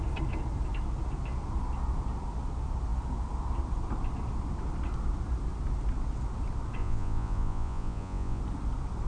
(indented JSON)
{
  "title": "얼음에 갇힌 부두 pier stuck in the ice",
  "date": "2021-01-08 19:00:00",
  "description": "This winter the entire surface of Chuncheon lake froze over substantially for several weeks.",
  "latitude": "37.87",
  "longitude": "127.70",
  "altitude": "73",
  "timezone": "Asia/Seoul"
}